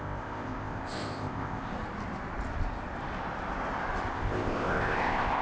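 Car idling with its air conditioning running: a steady low rumble under a rushing noise that swells near the end.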